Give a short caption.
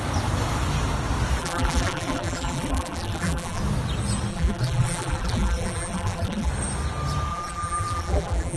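Steady street traffic with cars passing, and a few faint bird chirps over it.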